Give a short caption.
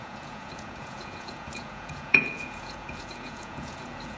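Stone pestle (ulekan) pounding and grinding spices in a stone mortar (cobek). Irregular sharp stone-on-stone knocks, each ringing briefly, come between stretches of quieter crushing and scraping.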